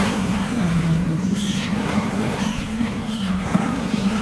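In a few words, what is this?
ocean waves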